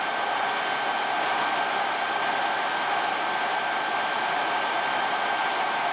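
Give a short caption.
Hand-held hair dryer running steadily, blowing air, with a thin high whine held over the rush of air.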